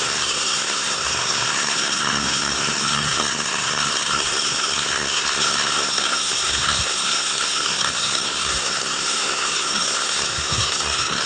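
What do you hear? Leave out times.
Tattoo machine buzzing steadily as its needle draws outline work into skin.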